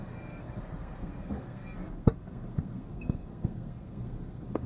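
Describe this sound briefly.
Peeled cherry tomatoes placed one at a time into a glass jar, giving a few light, sharp taps against the glass.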